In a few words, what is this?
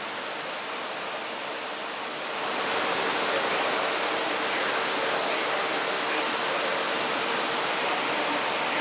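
pouring water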